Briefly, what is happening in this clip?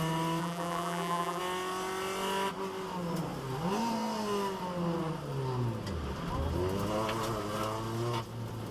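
Peugeot 206 S1600's 1.6-litre four-cylinder rally engine heard from inside the cabin at full stage pace.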